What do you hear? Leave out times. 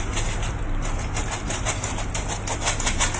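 Hand-held metal flour sifter being worked over a tray of cookies, its mesh and agitator making a fast rasping, clicking rattle as it sifts powdered sugar.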